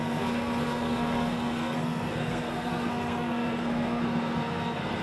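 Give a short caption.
Claas Jaguar 950 forage harvester chopping maize under load and blowing the chopped crop into a forage wagon: a steady loud machine drone with a constant whine over it.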